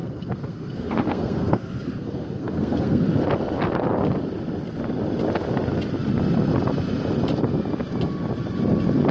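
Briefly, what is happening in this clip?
Wind buffeting the microphone on a moving Yamaha R15 motorcycle, with the bike's single-cylinder engine running underneath. Short clicks and knocks come and go throughout.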